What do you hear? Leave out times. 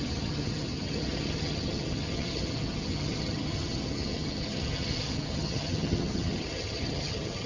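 Jet engines of a Boeing 747-8 (GEnx-2B turbofans) running.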